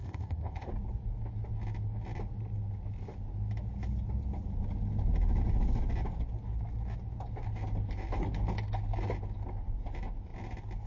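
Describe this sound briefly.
Van driving over a rough sandy dirt road, heard from inside the cab: a low engine and road rumble with many small rattles and clinks from the cabin.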